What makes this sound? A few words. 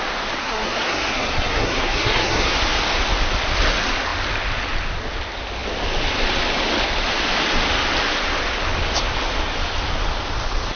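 waves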